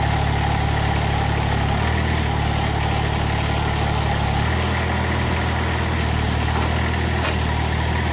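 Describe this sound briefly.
Ditch Witch mini skid loader's engine running steadily while its hydraulics work the blades of a Bradco 2030 tree spade; the low engine note shifts a few times as the hydraulic load changes.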